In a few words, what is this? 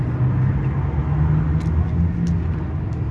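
cat eating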